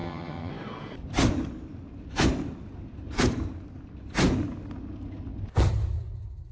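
Naval deck gun firing a steady series of single shots, about one a second. Each is a sharp report with a short fading rumble. Two more shots come near the end.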